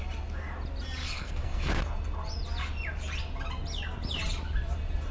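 Birds chirping, with many short rising and falling calls that are busiest in the second half, over a steady low hum. A brief burst of hiss-like noise comes about one and a half seconds in.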